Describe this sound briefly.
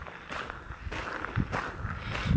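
Footsteps crunching on a gravel driveway at a walking pace.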